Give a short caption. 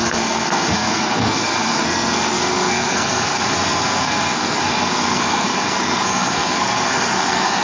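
Sermac truck-mounted concrete boom pump running: a steady mechanical hum with a thin, even whine.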